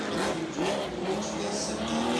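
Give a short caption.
Race-prepared late-1970s/early-1980s Porsche 911's air-cooled, rear-mounted flat-six running hard on the track, its pitch rising and falling several times as it revs and shifts. It is a loud, steady engine note throughout.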